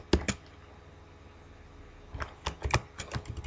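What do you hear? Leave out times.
Computer keyboard keystrokes.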